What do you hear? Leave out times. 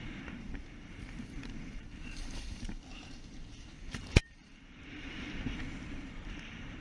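Snow hissing and swishing under a rider descending through deep powder, swelling and fading in surges.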